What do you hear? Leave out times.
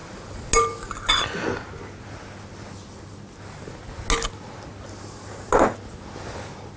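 A metal spoon clinking against a glass mixing bowl and a frying pan as a mushroom-and-cheese topping is scooped onto beef fillets: several sharp, short clinks spread out.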